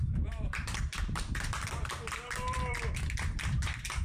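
A small group clapping: scattered, irregular hand claps that run through the whole stretch, with a voice briefly heard under them midway.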